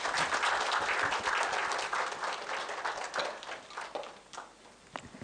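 Audience applauding, loudest at first and dying away about four to five seconds in, with a few last scattered claps near the end.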